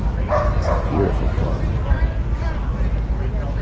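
Outdoor crowd background: voices of people nearby over a steady low rumble, with a brief cluster of louder voice sounds about half a second to one and a half seconds in.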